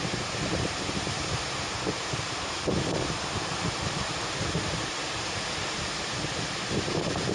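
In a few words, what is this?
wind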